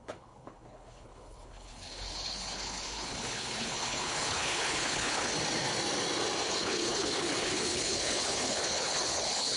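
A few light clicks, then an HO scale model locomotive running on the track: a steady hiss of motor and wheels that starts about one and a half seconds in and grows louder toward the end.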